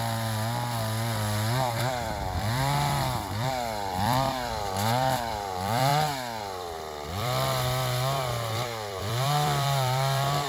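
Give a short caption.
Stihl two-stroke chainsaw cutting brush.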